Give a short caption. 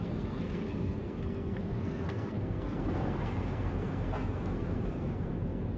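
Steady wind noise on the microphone over open harbour water, with a faint steady hum underneath.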